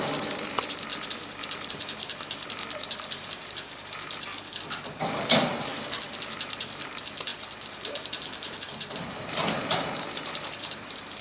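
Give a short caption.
Rabbit drinking from a gravity water bottle on its wire cage: faint rapid clicking of the drinking spout.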